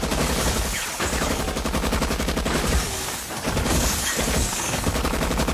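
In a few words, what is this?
gunfire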